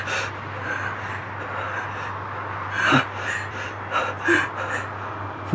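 Frightened gasping breaths from people in a car, with short whimpering vocal sounds near the end, over a low steady hum.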